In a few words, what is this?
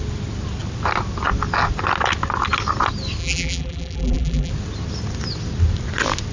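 clicks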